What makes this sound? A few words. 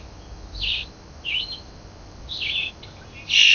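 bird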